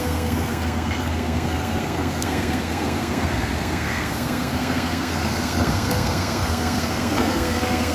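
Diesel engine of a Hyundai long-reach excavator working from a floating pontoon, running with a steady low drone and a faint higher tone that comes and goes.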